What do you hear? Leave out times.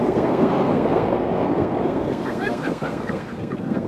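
Wind buffeting the microphone over sea water splashing and lapping around people wading waist-deep, with faint shouts at times.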